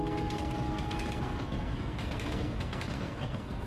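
Passenger train running along the track, heard from inside a carriage: a steady rumble with scattered clicks from the wheels that slowly gets quieter. The last held notes of a guitar intro tune fade out about one and a half seconds in.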